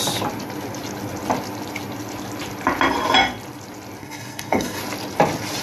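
Fried chicken pakoras being stirred into simmering karahi masala in a metal pot with a wooden spatula: a low, steady sizzle with scattered knocks and scrapes against the pot, the loudest a quick cluster about three seconds in.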